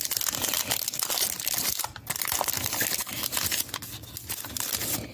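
Foil wrapper of a trading-card pack crinkling as it is handled and torn open, a dense crackle with a brief pause about two seconds in.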